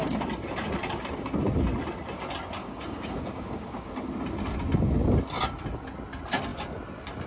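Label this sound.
excavator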